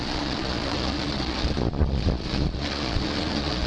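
Asphalt paver and dump truck diesel engines running steadily together with a steady hum. Wind buffets the microphone briefly around the middle.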